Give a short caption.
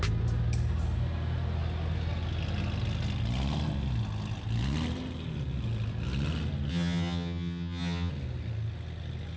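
Car engines revving again and again, the pitch swelling up and falling back over a steady low running note, with occasional sharp cracks from the exhaust.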